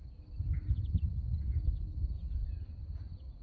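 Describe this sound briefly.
Outdoor ambience: a steady high insect trill over a low, irregular rumble, with a few faint bird chirps.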